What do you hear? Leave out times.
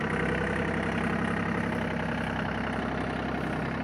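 John Deere 3320 compact tractor's three-cylinder diesel engine running as the tractor moves slowly across grass.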